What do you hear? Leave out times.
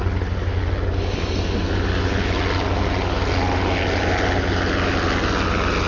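Sikorsky S-70C helicopter in flight.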